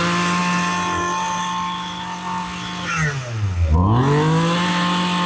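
Echo GT260 brush cutter's 26 cc two-stroke engine held at high revs, dropping to idle about three and a half seconds in and revving straight back up. It runs evenly, which the seller calls very good.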